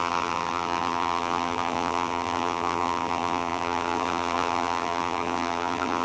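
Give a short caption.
Small electric rice mill running steadily as it mills rice, a dense, even machine noise of motor and grain passing through it.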